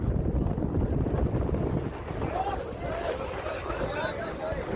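Sea surf against a rocky breakwater with wind buffeting the microphone, and a crowd of people talking from about halfway through; a wave crashes and splashes over the rocks near the end.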